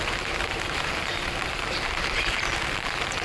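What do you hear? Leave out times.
Water dripping and pattering onto a still pond surface, with many small ticks and splashes, as a wet gill net is lifted and handled over the water.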